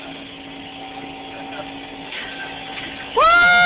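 A rider's loud, high-pitched "whoo!" near the end, held for under a second, over a steady background hum from the ride.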